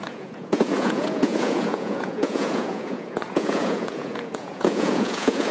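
Aerial firework shells bursting overhead: sharp bangs about once a second, with dense crackling between them.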